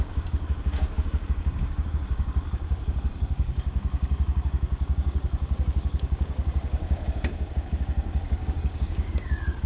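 Motorcycle engine running at low revs and idling, with an even, rapid low throb.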